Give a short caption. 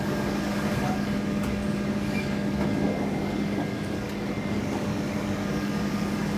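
CP Bourg BB 3002 PUR-c perfect binder running: a steady mechanical drone with a low hum, overlaid by irregular clicks and knocks.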